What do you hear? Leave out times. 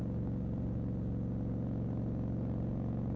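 Triumph Scrambler 1200 XC's 1200 cc parallel-twin engine running steadily under the rider while cruising.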